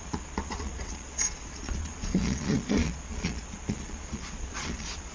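Light wooden knocks and taps as a small wooden toy sleigh is handled and set down on a wooden workbench, with a cluster of louder knocks about halfway through, over a low steady hum.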